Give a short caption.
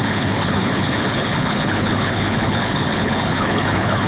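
GF AgieCharmilles wire EDM machine starting a cut: a steady machine hum with water flushing from the upper wire guide and splashing into the tank.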